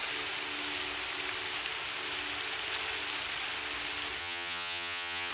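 Recorded rain falling steadily, with a few soft, held piano notes beneath it that fade away in the second half.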